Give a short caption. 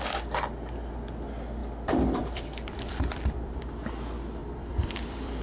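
A cardboard trading-card box being opened and its foil-wrapped packs taken out and set on a table: rustling and crinkling of cardboard and foil, with a few knocks.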